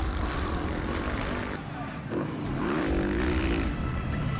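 Motocross dirt bike engine revving, its pitch rising and falling as the throttle is worked.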